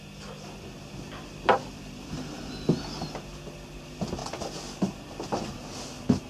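Footsteps and irregular knocks of someone walking up wooden steps and through a motor cruiser's cabin, over a steady low hum. The two loudest knocks come about one and a half and six seconds in.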